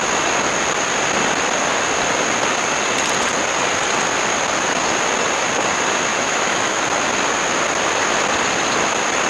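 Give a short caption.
Steady wash of ocean surf, even and unbroken, with a constant thin high-pitched tone over it.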